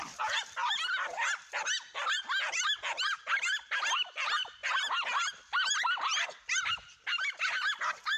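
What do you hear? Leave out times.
Several dogs barking and yipping rapidly and without a break at a cornered tegu lizard, their barks overlapping.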